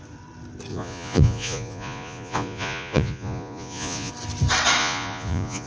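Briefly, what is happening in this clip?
Gloved hands handling the plastic air-mix damper levers and HVAC case of a 2016 Toyota Camry: a series of sharp plastic clicks and knocks.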